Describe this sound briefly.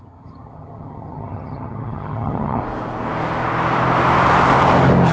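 Audi S7 Sportback's twin-turbo V8 under acceleration, revving up through the gears.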